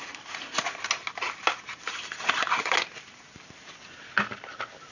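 A small cardboard cosmetics box being opened and a face-mask tube slid out of it: scattered rustling and light clicks for about three seconds, then one sharp tap a little over four seconds in.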